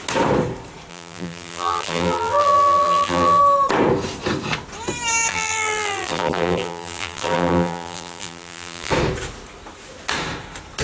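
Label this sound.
cleaver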